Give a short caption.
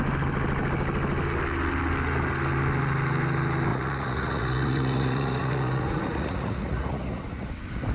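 Light helicopter with a two-blade main rotor flying overhead: loud, steady rotor chop over a low engine hum, starting abruptly.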